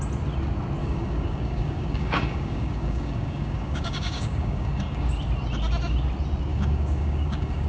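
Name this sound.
ambience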